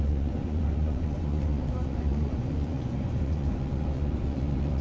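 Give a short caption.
Steady low rumble of a moving coach bus, engine and road noise heard from inside the passenger cabin.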